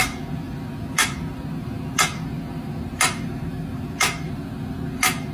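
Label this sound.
metronome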